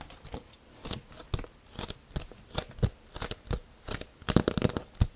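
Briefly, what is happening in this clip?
Paper record sleeves rustling and sliding as a vinyl LP is put back into its inner sleeve and the printed paper lyric sleeve is handled.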